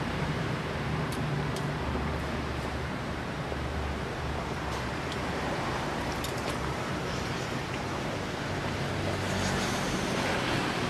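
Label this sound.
traffic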